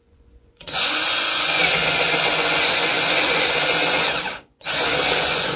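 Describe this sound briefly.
Cordless drill boring into a wood block in two runs.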